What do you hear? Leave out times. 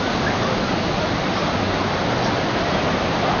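Surf breaking and washing up a sandy beach, a steady, unbroken rush of water noise, with faint voices from a crowd of bathers mixed in.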